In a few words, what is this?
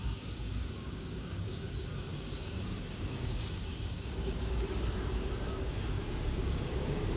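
rooster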